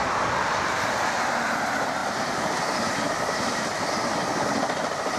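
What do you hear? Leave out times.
A First Great Western High Speed Train runs through the station at speed with a steady rush of wheels on rail.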